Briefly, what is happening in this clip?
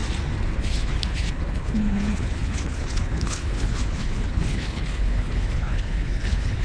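Low rumble of wind and handling on the phone's microphone.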